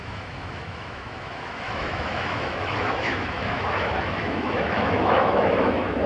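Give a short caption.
Cessna Citation CJ4 business jet's twin Williams FJ44-4A turbofans at takeoff power.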